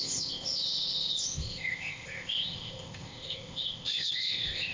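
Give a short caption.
Several songbirds singing over one another, a dense mix of high chirps and quick rattling trills.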